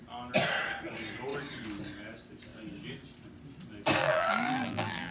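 A man coughing twice, once about half a second in and again, longer, about two-thirds of the way through, with faint, indistinct speech in between.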